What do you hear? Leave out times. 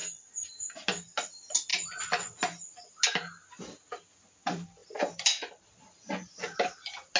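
Irregular metallic clicks, taps and knocks of tools and parts being handled on top of a diesel engine.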